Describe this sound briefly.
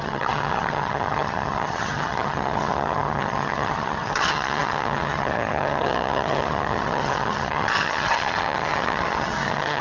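Ice hockey skates scraping and gliding on the ice, with sharp clacks of sticks and puck, in an echoing indoor rink.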